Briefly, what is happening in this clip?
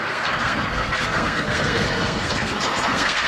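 Turbine engine of a 1:4-scale Yak-130 model jet flying past.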